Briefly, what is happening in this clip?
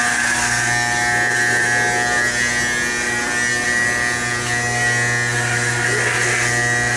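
Electric hair clippers running with a steady, unbroken buzz as they shave a head down to bald.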